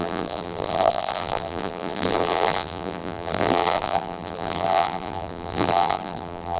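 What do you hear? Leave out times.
Crisp tortilla chips being bitten and chewed, a sharp crunch with each bite and regular crunching while chewing.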